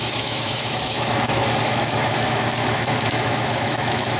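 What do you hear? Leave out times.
Chopped bacon frying in coconut oil in a nonstick skillet.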